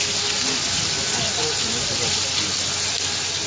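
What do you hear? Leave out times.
Wet, hissing water sounds of live stinging catfish fry squirming in a steel bowl as a mesh hand net drains over them.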